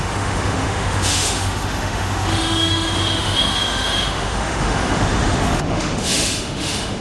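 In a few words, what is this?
tram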